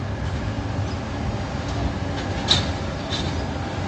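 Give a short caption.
Bombardier BR 187 electric locomotive rolling past on the station tracks with a steady rumble.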